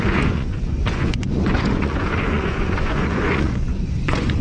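Wind rumbling on the camera microphone and tyres rolling over a dirt trail as a mountain bike rides downhill, with a sharp click about a second in.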